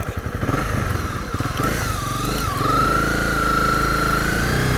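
Motorcycle engine idling with an even pulse, then pulling away about a second in, its note rising as the bike gathers speed and then holding steady.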